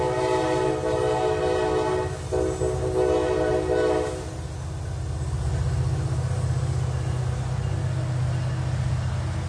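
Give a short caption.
Diesel-hauled double-stack freight train rumbling past.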